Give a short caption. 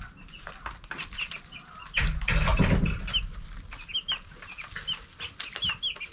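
A flock of ten-day-old broiler chicks peeping, with many short high chirps overlapping throughout.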